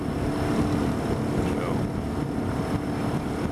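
Jon boat's outboard motor running steadily at an even speed, with a constant low drone and rumble.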